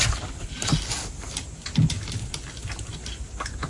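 A cat eating from a dish: faint, irregular clicks of chewing and crunching, with one louder knock about two seconds in.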